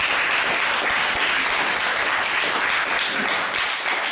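An audience clapping steadily, the applause thinning out near the end.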